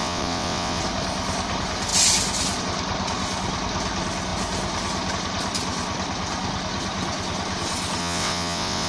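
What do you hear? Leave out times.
Small single-cylinder diesel engine driving a QMY4-45 egg-laying brick machine, running steadily. Several brief scraping noises come and go over it, as brick mix is shovelled.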